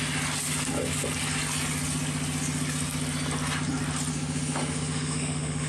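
A steady low mechanical hum, with a few light taps and scrapes of a silicone spatula stirring chicken in gravy in a nonstick frying pan.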